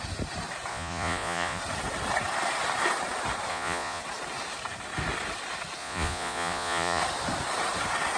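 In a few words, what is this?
skis on snow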